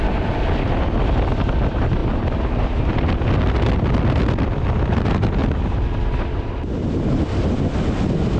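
Wind rushing and buffeting over the microphone of a motorcycle riding at road speed in strong gusty wind, a dense, loud, even rumble. Its character shifts slightly about six and a half seconds in.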